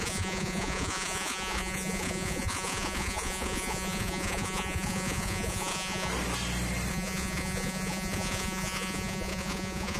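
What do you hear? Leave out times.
The crane truck's engine runs steadily, a low drone that powers the hydraulic grab arm.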